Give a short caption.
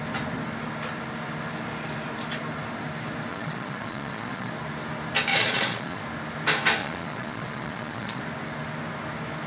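A fire burns in the open firebox of a solid-fuel steam boiler, crackling faintly over a steady machine hum.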